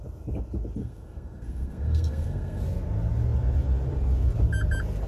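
Truck engine and road rumble heard from the vehicle as it climbs a steep narrow lane, the low rumble growing stronger about one and a half seconds in. A brief high double beep sounds near the end.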